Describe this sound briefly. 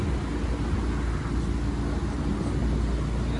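Ford F-150 idling through a true-dual exhaust with high-flow catalytic converters, a steady low drone that holds throughout.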